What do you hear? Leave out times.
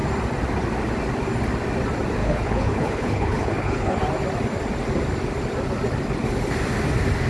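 A city bus running steadily while standing at a bus stop.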